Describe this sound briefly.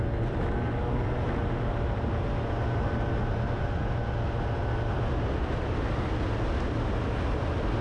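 Motorbike riding at a steady speed: the engine runs with a constant low drone under a steady rushing noise, with no change in pace.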